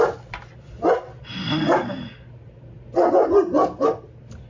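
Young German Shepherd puppy barking: single barks about a second apart, then a quick run of several barks a little after three seconds.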